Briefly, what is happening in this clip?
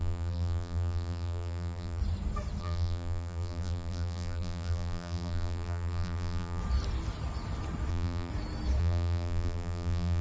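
Outdoor ambience: a low wind rumble on the microphone.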